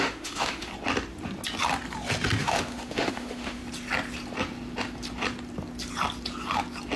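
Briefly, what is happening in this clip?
Ice being bitten and chewed close to the microphone: a rapid, irregular run of brittle crunches and cracks.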